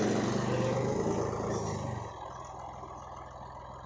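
John Deere 5310 tractor's three-cylinder diesel engine running while its front loader works. The engine is louder for about the first two seconds, then drops back to a quieter, steadier run.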